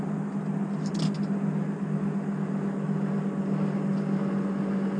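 A boat's motor running with a steady low hum under a rushing noise, with a brief high clink about a second in.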